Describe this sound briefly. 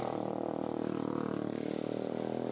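Road vehicle engines climbing a steep hill: a motorcycle running close by, with heavier oil-palm truck and car engines in low gear behind it, their pitch sliding as they pass.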